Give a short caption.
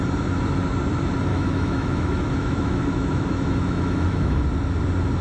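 Steady drone of a De Havilland Canada Dash 8-400 turboprop's engine and six-bladed propeller, heard inside the passenger cabin, with a steady propeller hum running through it, on approach.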